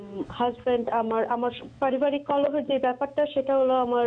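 Speech only: a woman speaking Bengali over a telephone line, the voice thin and narrow, with nothing above the phone band.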